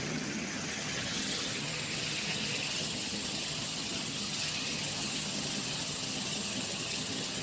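Water from a plaza floor fountain's jets splashing onto wet paving: a steady rushing hiss.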